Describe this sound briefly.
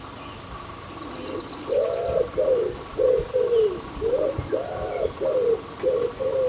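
A pigeon cooing.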